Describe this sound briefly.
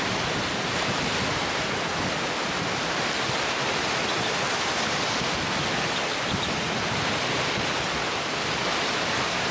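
Ocean surf breaking and wind buffeting the microphone, a steady rushing noise with small surges.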